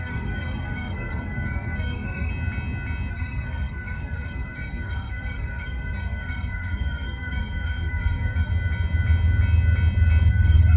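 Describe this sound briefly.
Railroad grade-crossing warning bell ringing steadily and rapidly as the crossing signals activate.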